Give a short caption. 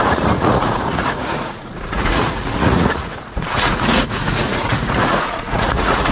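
Wind rushing over the microphone of a skier moving fast, mixed with skis scraping and skidding on firm snow. The noise swells and eases with each turn.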